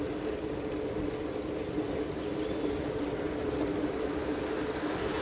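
Street traffic heard from a moving bicycle: a steady engine hum over road and wind noise. The noise swells near the end as an oncoming car passes.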